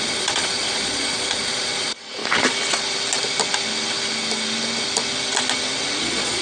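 Scattered sharp clicks of a computer mouse, some in quick pairs, over a steady hum. The sound drops out briefly about two seconds in.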